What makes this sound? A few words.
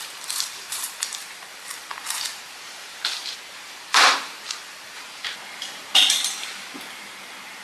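packaging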